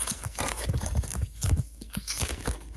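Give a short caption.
Close-miked ASMR handling sounds: irregular sharp taps and crinkly, tearing-like rustles, from a stamp being pressed and a soft prop handled right at the microphone.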